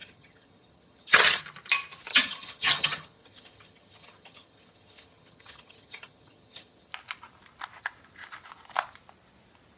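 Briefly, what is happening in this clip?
Hard plastic toy pieces clicking, tapping and clattering as play food and a toy spatula are handled and set into a plastic toy bento box. The clicks come in irregular clusters with short quiet gaps.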